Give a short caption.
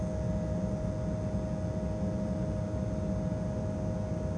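Cabin noise inside an Embraer E175 climbing after takeoff: a steady low rumble of airflow and the wing-mounted GE CF34 turbofan engines, with a constant hum tone over it.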